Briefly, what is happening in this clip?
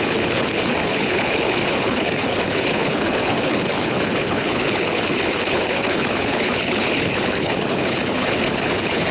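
A vehicle cruising steadily on the road: an even, unbroken mix of engine, road and wind noise.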